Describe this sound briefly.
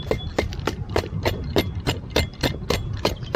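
Short-handled metal digging shovel chopping and scraping into hard, dry dirt.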